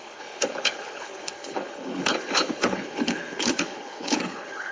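Ratchet wrench clicking in short, irregular runs as the catch can bracket's 13 mm mounting bolts are tightened into their nutserts.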